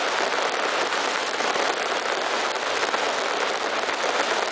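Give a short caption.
Pyrotechnic ground fountains (gerbes) firing, a loud, continuous rushing hiss that stays steady throughout.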